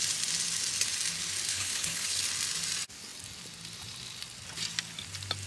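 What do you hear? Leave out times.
Steady sizzling hiss of food cooking on a hot grill.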